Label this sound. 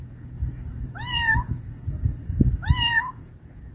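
cat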